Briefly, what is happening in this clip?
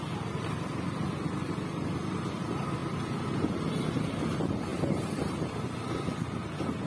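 Motorcycle riding through traffic: steady engine, wind and road noise.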